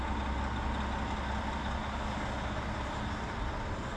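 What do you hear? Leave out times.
Steady low rumble of a running vehicle, with a constant low engine hum and no sudden changes.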